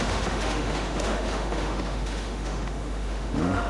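Members of parliament thumping their wooden desks in applause: a thick patter of knocks that thins out after the first second or so. A brief voice near the end.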